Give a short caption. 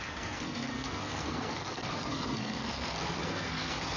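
Lionel postwar O gauge diesel switcher train running on three-rail tubular track, its motor and wheels making a steady mechanical rumble and clatter.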